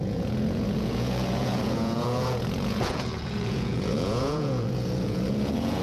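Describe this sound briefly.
Demolition derby car's engine revving up and falling back over and over as the car is driven hard, heard from inside the car.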